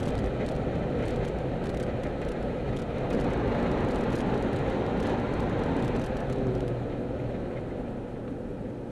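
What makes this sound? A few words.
car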